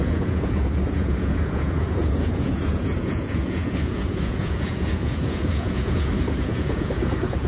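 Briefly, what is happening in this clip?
Freight train of tank cars and boxcars rolling past.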